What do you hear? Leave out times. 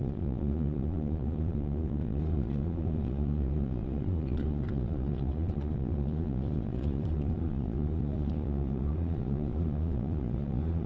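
Steady airliner cabin noise inside a Boeing 787-8, a constant low rush of airflow and engines.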